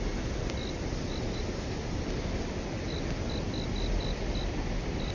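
Steady background rumble and hiss, heaviest in the low end, with faint, very short high chirps repeating at uneven intervals.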